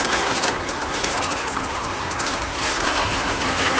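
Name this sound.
toy motor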